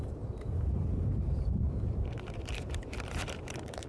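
Wind buffeting the microphone as a low rumble, joined about halfway through by a quick run of crackles and rustles.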